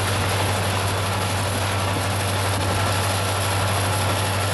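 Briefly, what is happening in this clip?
Steady low drone of a Canadian National diesel-electric locomotive running at speed, heard from a pacing vehicle together with its road and wind noise.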